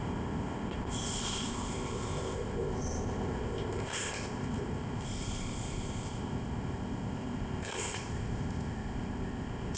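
Supvan LP5120M thermal transfer label printer feeding and printing label tape twice. Each run is a faint motor whirr with a high whine lasting about a second and a half, and each is followed a second or two later by a single sharp click.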